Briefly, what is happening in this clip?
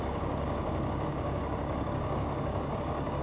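Caterpillar C9 ACERT inline-six diesel engine of a 2004 Neoplan AN459 articulated bus running steadily, heard from inside the bus, with a few faint rising and falling whines.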